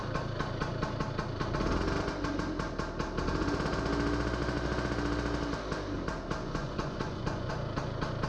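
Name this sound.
scooter engine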